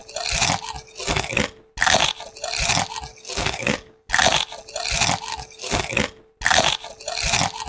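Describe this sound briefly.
Potato chips being bitten and chewed.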